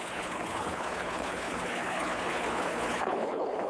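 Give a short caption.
Old, noisy audio recording presented as the real gunshot sound of the time: a steady rushing hiss with a low hum underneath. No distinct shots stand out.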